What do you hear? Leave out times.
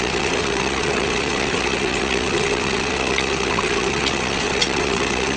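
Steady mechanical hum of running aquarium equipment, with a constant drone that never changes, and a few faint high ticks.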